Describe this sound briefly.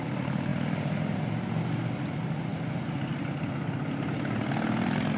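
A procession of cruiser motorcycles riding past one after another, their engines running at low revs.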